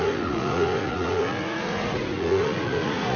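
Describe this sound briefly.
A Ford Mustang's engine held at high revs through a burnout, its pitch wavering up and down as the rear tyres spin and smoke against the pavement.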